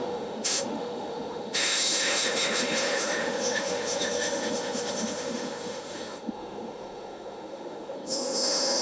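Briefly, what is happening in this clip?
Airbrush spraying thinned paint in bursts of air hiss: five in all, one very short.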